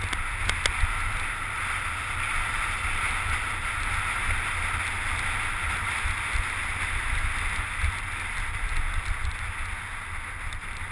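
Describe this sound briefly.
Wind buffeting an action camera's microphone while riding a mountain bike fast downhill, as a deep rumble that rises and falls, over the hiss of tyres rolling on a gravel and dirt trail.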